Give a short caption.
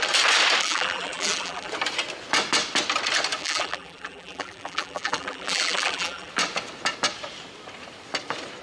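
Foosball table in play: rapid clacks and knocks of the ball against the players' figures and the table walls, and rods clattering as they are shot and spun.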